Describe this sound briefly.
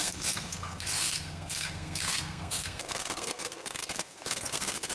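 Aerosol can of flameproof high-temperature paint spraying in many short hissing bursts, in quick runs with brief pauses between.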